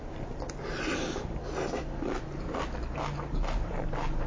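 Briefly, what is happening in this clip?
Close-miked eating: chewing and crunching mouthfuls of kimchi and fried rice, with wet mouth sounds and many small clicks.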